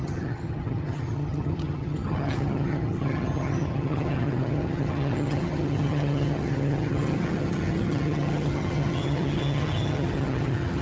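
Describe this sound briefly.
Steady road traffic rumble from a nearby street, with vehicles going past now and then.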